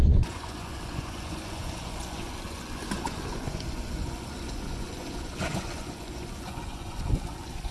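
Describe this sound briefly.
Water from a bass boat's livewell aerator spraying and trickling into the livewell, steady, with a few small knocks and splashes as hands work in the water.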